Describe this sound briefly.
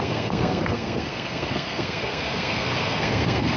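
Floodwater rushing in a fast torrent down a street in heavy rain: a steady, loud rushing noise.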